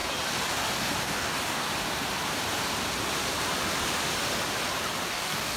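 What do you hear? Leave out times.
Black Sea surf.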